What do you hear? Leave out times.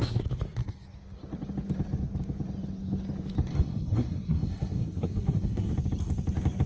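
Tow vehicle's engine running steadily with a low rumble while the jon boat rides its trailer down the ramp and into the water.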